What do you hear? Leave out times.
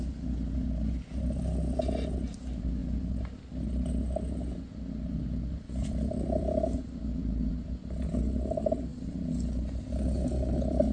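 British Shorthair mother cat purring steadily while her newborn kittens nurse.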